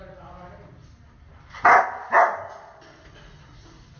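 A large dog barking twice, two loud barks about half a second apart near the middle.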